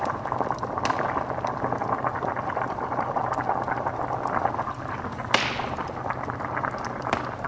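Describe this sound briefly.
A pot of stew bubbling steadily at a boil over a wood fire.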